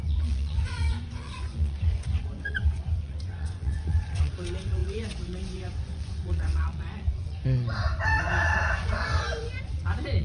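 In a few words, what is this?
rooster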